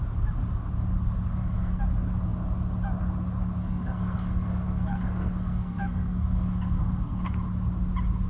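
Waterbirds on the lake calling: short calls repeated roughly once a second, with a brief high whistle about two and a half seconds in, over a steady low rumble.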